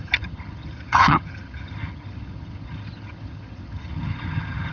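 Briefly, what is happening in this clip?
Water sounds from a sit-on-top fishing kayak on the move.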